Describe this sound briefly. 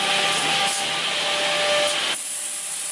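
Automatic bevel-angle edge banding machine running: steady noise of its motors and cutting and buffing heads over a constant low hum, as a panel goes through its gluing, corner-trimming and buffing stations.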